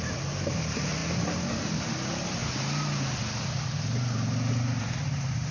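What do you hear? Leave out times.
CFMoto ZForce 800 side-by-side's V-twin engine running as it wades through a muddy creek.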